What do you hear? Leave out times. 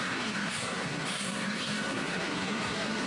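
Union Pacific manifest freight train of covered hoppers, tank cars and autoracks rolling steadily past, the cars clattering over the rails with a thin, steady wheel squeal.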